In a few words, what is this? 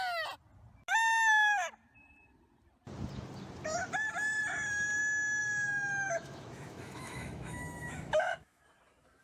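rooster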